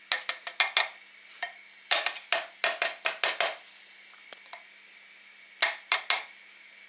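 Sharp metallic clinks and taps as the soldering station's small metal tip-cleaner tub is handled: a few near the start, a quick run of about ten in the middle, and three more near the end.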